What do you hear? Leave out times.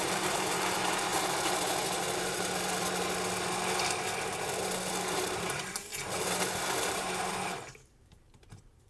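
Immersion (stick) blender running in its tall beaker, blending thick avocado ranch dressing.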